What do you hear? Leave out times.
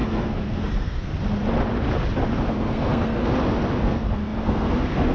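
Heavy wind buffeting on the microphone over a steadily running engine, whose drone drifts slightly up and down in pitch.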